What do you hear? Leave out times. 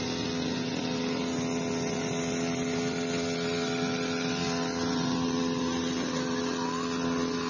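Small engine of a children's mini dirt bike running steadily at an even pitch.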